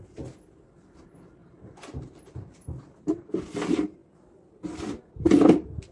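Handling noise from hanging washed clothes over a balcony railing: cloth rustling and flapping in two louder bursts about three and a half and five and a half seconds in, with light knocks and clicks in between.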